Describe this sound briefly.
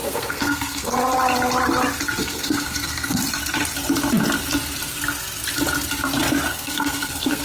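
Tap water running into a bathroom sink.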